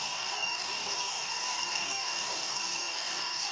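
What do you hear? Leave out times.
Handheld angle grinder with a cutting disc running steadily against a plastered concrete wall, chasing out a crack so it can be filled with cement.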